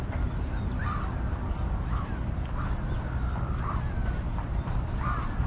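Several bird calls at intervals, over a steady low rumble.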